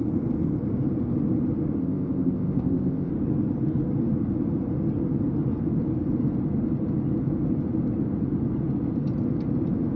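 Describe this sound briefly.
Steady, deep roar of a Boeing 737 jet airliner in flight at high altitude, as heard inside the passenger cabin: engine and airflow noise that holds level without change.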